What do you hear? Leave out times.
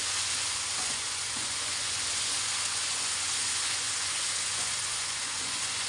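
Long beans and carrots sizzling steadily in hot oil in a ceramic-coated wok, stir-fried until tender, with a few light scrapes and clicks of a metal slotted spoon stirring them.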